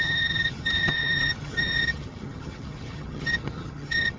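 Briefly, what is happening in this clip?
Metal detector giving a steady, high target tone in repeated beeps of varying length as the coil sweeps over a buried target reading 65, which the detectorist expects to be another coin.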